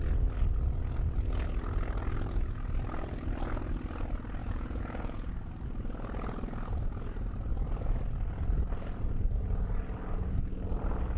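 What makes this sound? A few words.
propeller airplane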